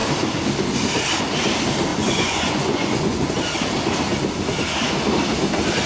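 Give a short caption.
Long freight train passing close by, its wagon wheels clattering over the rail joints in a continuous run of clacks.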